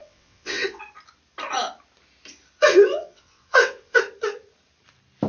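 A man retching over a toilet bowl: short heaving, gagging vocal bursts about once a second. Near the end come three quick knocks on a wooden door.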